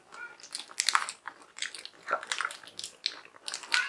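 A bite into a milk chocolate truffle bar, then chewing: faint, irregular small crunches.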